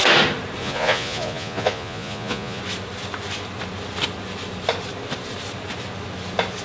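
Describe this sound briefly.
Hands being wiped on a cloth rag: light rustling and scattered small handling clicks.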